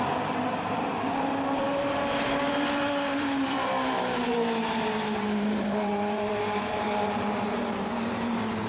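Several classic Mini race cars' engines running hard at racing speed, their pitch falling about halfway through.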